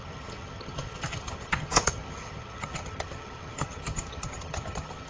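Typing on a computer keyboard: a run of irregular quick key clicks, with a couple of louder strokes about one and a half seconds in.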